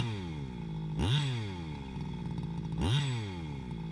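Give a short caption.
Petrol two-stroke engine of a large-scale HPI Baja RC buggy idling.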